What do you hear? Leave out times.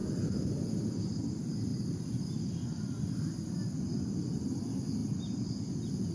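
Outdoor ambience: a steady, high-pitched chorus of singing insects, one part pulsing evenly, over a low steady rumble.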